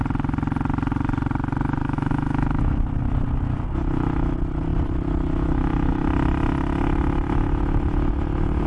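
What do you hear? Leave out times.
Motorcycle engine running while riding, its note stepping up and down several times as the speed changes, over a steady low rumble.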